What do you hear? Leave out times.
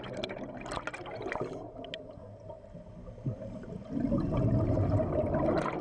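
Scuba diver breathing through an open-circuit regulator underwater.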